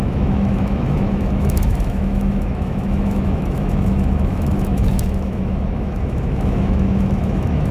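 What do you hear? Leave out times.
Steady low rumble of a car driving at road speed, heard from inside the cabin: engine and tyre noise on the tarmac.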